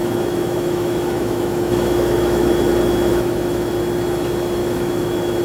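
Steady background hum with a faint high whine over a hiss of noise.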